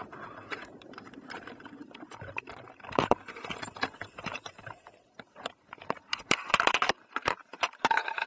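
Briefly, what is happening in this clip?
Underwater sound of scuba divers' exhaled bubbles.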